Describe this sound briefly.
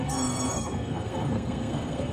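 Hiroshima Electric Railway 1900-series streetcar running along the line: a steady rumble of wheels on rail and traction equipment.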